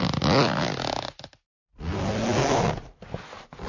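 Zippers being pulled: one zip run that stops a little over a second in, a brief silence, then a second zip run followed by a few short, quick tugs near the end.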